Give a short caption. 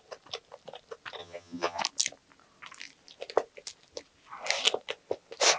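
A person biting and chewing a butter-toasted bread sandwich filled with lettuce, Spam and egg.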